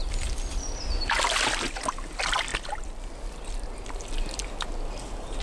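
Shallow muddy stream water sloshing and splashing as it is stirred by wellington boots and hands, with two louder splashes about a second and two and a half seconds in.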